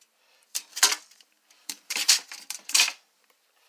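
Steel tape measure being handled over a plywood shelf and a 2x4: three short metallic clattering rattles with sharp clicks, about a second apart.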